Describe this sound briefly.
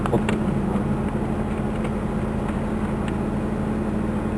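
Car engine running with a steady low hum and road noise on a gravel track.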